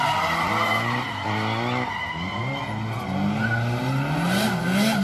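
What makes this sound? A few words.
drift car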